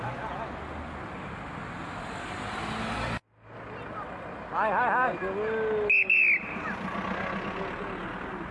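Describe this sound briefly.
Street background noise with voices and traffic.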